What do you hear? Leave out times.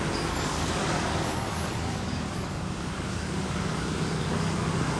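An engine idling steadily, a low even rumble with no change in speed.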